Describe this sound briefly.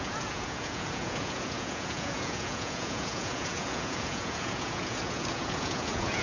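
Heavy rain pouring steadily onto pavement and onto a fabric deck awning, with water streaming off the awning's edge.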